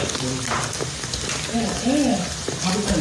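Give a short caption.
Empanadas deep-frying in a skillet of hot oil: a steady sizzle scattered with small pops and crackles.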